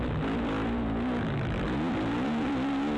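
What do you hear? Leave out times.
Motocross dirt bike engine heard on board while riding a dirt track, very loud and close, revving up and falling back again and again as the rider works the throttle over the jumps.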